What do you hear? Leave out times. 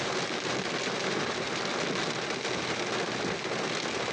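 Thunderstorm rain falling steadily, a dense patter of many individual drops hitting close by.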